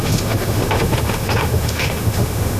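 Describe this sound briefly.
Car cabin noise while driving: a steady low engine and road rumble, with scattered small clicks and knocks.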